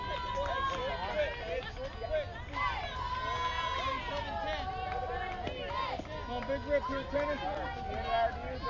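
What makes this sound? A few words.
crowd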